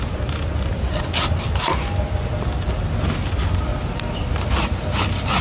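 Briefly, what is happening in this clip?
Kitchen knife slicing the tough rind off a whole pineapple on a wooden cutting board: scattered crisp cuts and taps of the blade on the board.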